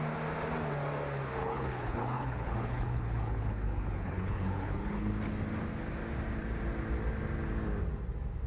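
UAZ-469 off-road vehicle's engine revving hard under load as it drives through mud. The pitch rises and falls, climbs again about halfway through, and drops off near the end.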